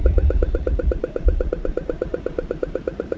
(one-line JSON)
{"title": "La Serena, Coquimbo Region, Chile - TRAFFIC SOUND - LIGHT", "date": "2011-02-15 23:57:00", "description": "THE SOUND OF A TRAFFIC LIGHT INTENDED TO HELP BLIND PEOPLE IN DOWNTOWN, LA SERENA, CHILE. AT SOME POINT YOU CAN HEAR THE LOVELY FRAN LAUGHS", "latitude": "-29.91", "longitude": "-71.25", "altitude": "26", "timezone": "America/Santiago"}